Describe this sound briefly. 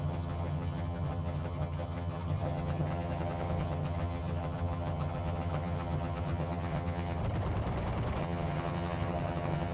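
Hot-bulb tractor engines running loud with a rapid, even popping exhaust beat, working under load pulling field implements across ploughed ground.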